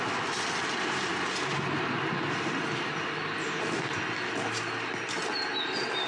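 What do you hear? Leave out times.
Rustling and scraping as gloved hands dig through the ash and debris inside a steel oil-drum pit-fire kiln and lift out a fired pot, with small birds chirping faintly now and then.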